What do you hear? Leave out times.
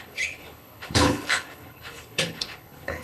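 Scattered knocks and thumps.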